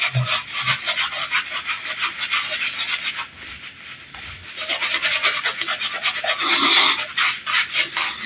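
Shaving brush being worked against hard shaving soap to build lather: faint, quick, hissy bristle-scrubbing strokes, with a brief lull about halfway through.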